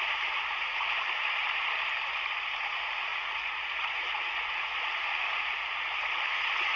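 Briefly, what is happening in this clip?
Sea waves washing against a rocky shore: a steady rushing hiss with only gentle swells in loudness.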